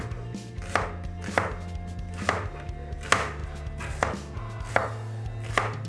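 Chef's knife slicing a white onion on a white plastic cutting board: about eight sharp knocks of the blade hitting the board, a little more than one a second.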